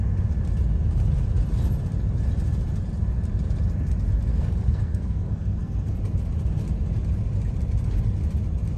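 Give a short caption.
Tour bus driving along, heard from inside the cabin: a steady low rumble of engine and road noise.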